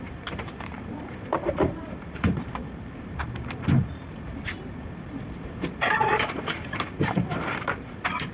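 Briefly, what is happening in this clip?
Scattered clicks, knocks and rattles of a mains plug and its cord being handled and pushed into a socket on a power strip.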